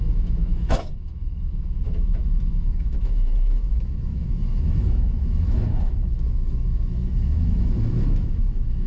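Chevy square-body pickup's throttle-body-injected 350 V8 running, heard from inside the cab as the truck moves off, the rumble swelling and easing. There is a sharp clunk about half a second in.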